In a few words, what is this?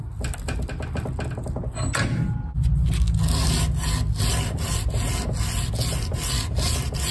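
sandpaper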